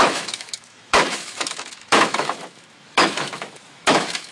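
A claw hammer striking the broken remains of an iPhone 3GS five times, about once a second, each blow landing with a sharp crack and a brief crunch of glass and metal fragments on a plastic pool floor.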